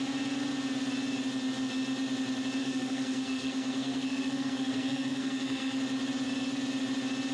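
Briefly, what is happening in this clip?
Quadcopter drone's motors and propellers humming at a steady pitch, picked up by the drone's own onboard camera as it comes down low over the beach.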